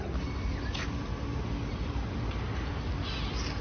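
Swimming-pool water lapping and trickling lightly around feet dangled in it, over a low steady rumble, with a brief click about a second in.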